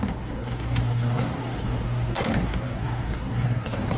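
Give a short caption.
Computer keyboard keys clicking irregularly as a name is typed.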